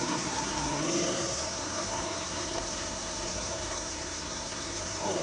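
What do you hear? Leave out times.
Pressure washer running steadily on low pressure, its motor and pump making a pitched drone that swells and fades. Over it, a DeWalt rotary surface cleaner sprays water onto wet wooden deck boards with a constant hiss.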